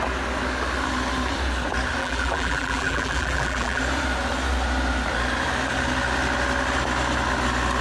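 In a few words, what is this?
excavator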